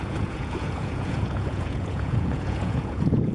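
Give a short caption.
Steady wash of wind and harbour water.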